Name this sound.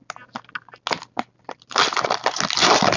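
foil wrapper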